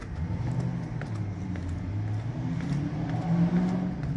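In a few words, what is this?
car engine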